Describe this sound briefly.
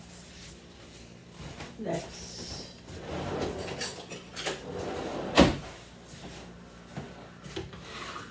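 Kitchen clatter: scattered clicks and clunks of pans, utensils and drawers or cupboards being handled.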